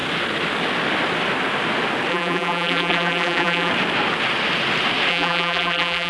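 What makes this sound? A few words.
surf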